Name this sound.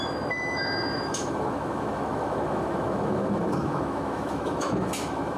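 diesel train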